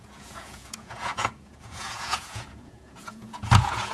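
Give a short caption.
Hands handling a 3D-printed plastic VR headset shell: irregular clicks, taps and rubbing of plastic parts as they are pressed together and turned over.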